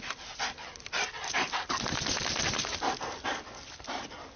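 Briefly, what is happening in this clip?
A dog panting close to the microphone after a sprint.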